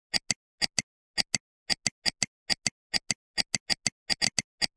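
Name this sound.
computer mouse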